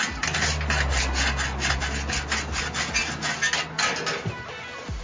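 Flat hand file rasping in repeated push strokes along the edge of a steel blade, sharpening it; the strokes stop about four seconds in. A steady low hum runs under the first few seconds.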